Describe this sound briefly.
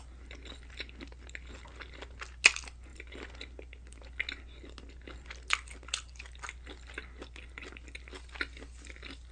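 Close-miked chewing of creamy alfredo pasta: wet mouth clicks and smacks, with a low hum underneath.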